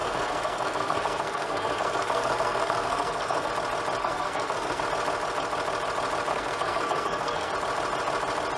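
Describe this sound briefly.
Cummins N14 14-litre inline-six turbo diesel of a semi truck idling steadily.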